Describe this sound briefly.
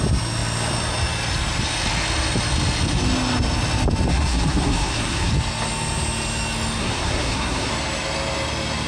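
Wind buffeting the microphone.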